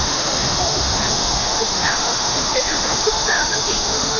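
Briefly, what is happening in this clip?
A steady, even hiss of outdoor noise with scattered bits of chatter from people on top of it.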